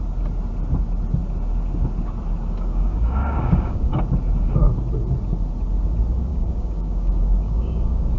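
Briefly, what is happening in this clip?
Steady low rumble of a car's engine and road noise as picked up by a dashcam mic inside the cabin.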